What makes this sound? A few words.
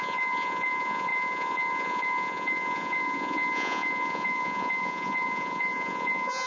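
level crossing alarm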